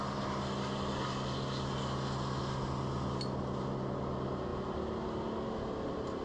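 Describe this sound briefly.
An engine running steadily, its pitch shifting slightly a few times, with a few light clicks over it.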